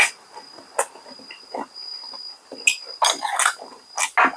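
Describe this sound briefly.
Close-miked chewing.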